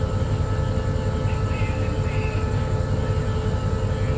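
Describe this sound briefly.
Diesel train engine idling steadily: a constant low drone with several steady whining tones above it, unchanged throughout.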